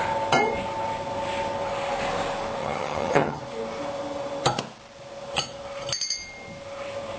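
Glass beer bottle being handled and opened on a wooden table: a handful of sharp clicks and knocks of glass and metal, over a steady two-note hum that stops about four and a half seconds in.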